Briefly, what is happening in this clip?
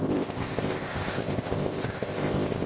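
Steady wind buffeting the microphone aboard a moving boat, mixed with the boat's running and water noise.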